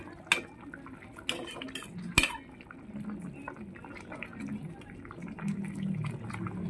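Metal ladle clinking against a stainless steel pot while scooping and pouring soup broth, with sharp clinks about half a second, one and two seconds in, and liquid sloshing.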